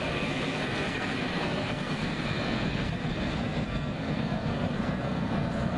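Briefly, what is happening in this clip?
Locomotive-hauled passenger train passing close by: the wheels of the electric locomotive and its long string of coaches running over the rails, with some clickety-clack.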